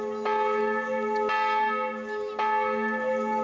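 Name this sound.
church bell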